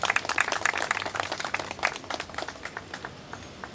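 Applause from a small group of people, thinning out and dying away near the end.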